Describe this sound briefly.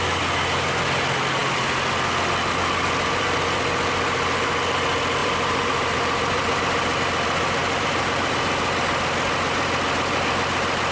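Used Cummins 5.9L 12-valve inline-six turbodiesel running steadily on a run-in test.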